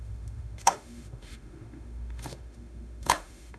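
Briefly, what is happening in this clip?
Fingers squishing and pressing thick, glossy slime, giving a steady stream of sharp, irregular pops and clicks as pockets of air burst, over a low rumble.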